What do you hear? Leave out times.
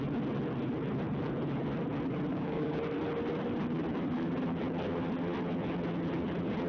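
Snowmobile engine running loud and steady, holding an even pitch at a constant speed.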